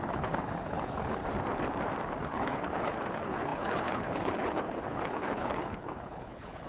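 Wind rushing over a camera microphone carried downhill on a snow slope, mixed with the steady hiss and scrape of edges sliding over packed, groomed snow; it eases slightly near the end.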